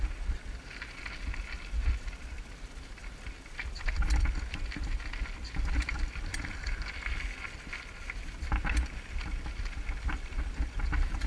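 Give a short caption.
Mountain bike riding down a rocky dirt singletrack: tyres crunching over loose gravel and the bike rattling over bumps, with low rumbling jolts on the camera's microphone.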